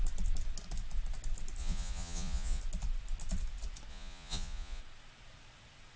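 Rapid typing on a computer keyboard: a quick run of key clicks for about four seconds, one sharper click just before four and a half seconds in, then the keystrokes stop.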